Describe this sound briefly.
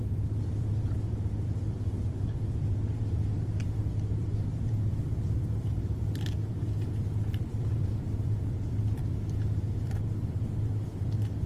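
Steady low drone of a ship's engine machinery running, with a few faint clicks from a dog chewing a piece of food.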